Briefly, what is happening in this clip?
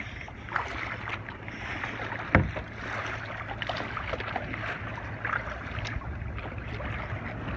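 Water lapping and splashing against a plastic kayak hull on choppy water, broken by a few sharp knocks on the hull.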